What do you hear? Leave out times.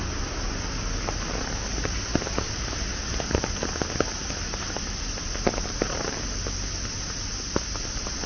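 Footsteps on a wet path with irregular patter, over a steady high-pitched chorus of summer insects.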